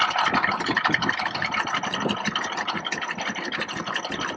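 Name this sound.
anchor chain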